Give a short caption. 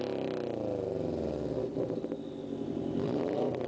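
2008 Subaru WRX turbocharged flat-four heard through its turbo-back dual exhaust, revved again and again while parked, each rev rising sharply and falling back toward idle.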